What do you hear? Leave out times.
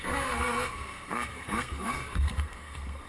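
KTM 85cc two-stroke dirt bike engine revving hard and dropping off again and again as it is ridden through the gears along a bumpy trail.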